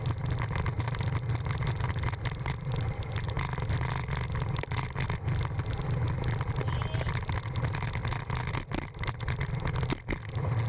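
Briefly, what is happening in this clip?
Steady, loud wind rumble on a bicycle handlebar camera's microphone as the bike rides along in a group, with road and tyre noise from the wet pavement mixed in.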